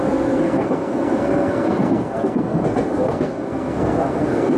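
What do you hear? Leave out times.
Hankyu electric train accelerating: the traction motors and gears whine with a pitch that rises slowly and steadily over the rumble of wheels on rail.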